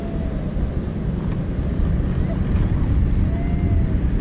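Wind buffeting the action camera's microphone, a low rumble that grows slightly louder.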